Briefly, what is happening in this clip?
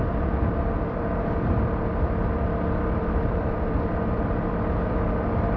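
A road vehicle driving at a steady speed: continuous road and engine noise with several steady humming tones and no sudden events.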